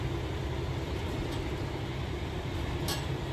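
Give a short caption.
Single-deck bus under way, heard from inside the passenger saloon: a steady low rumble of engine and road noise.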